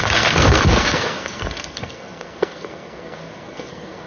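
A felled conifer crashing down through the surrounding branches and hitting the ground, with two heavy thuds just under a second in, then the crash dies away quickly.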